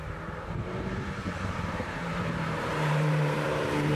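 Alpine A110's 1.8-litre turbocharged four-cylinder accelerating as the car approaches and drives past, its engine note growing louder. The pitch dips briefly about three seconds in, as it goes by, then climbs again.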